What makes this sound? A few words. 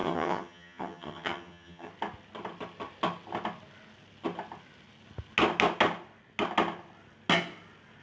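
spoon stirring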